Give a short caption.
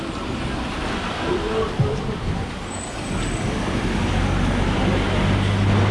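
Street traffic.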